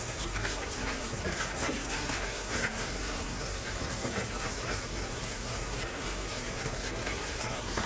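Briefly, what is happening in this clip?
Hand wet sanding: a piece of sandpaper rubbed over the wet, soapy painted steel of a motorcycle fuel tank, giving a soft, irregular scratchy rubbing throughout. The sanding is cutting through black overpaint toward the original red paint underneath.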